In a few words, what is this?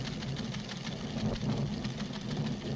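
seismograph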